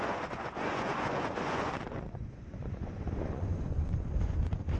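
Wind buffeting the microphone on a moving motorcycle, over the low rumble of a 1998 Harley-Davidson Electra Glide's Evolution V-twin engine. About two seconds in, the wind noise drops and the engine rumble comes forward.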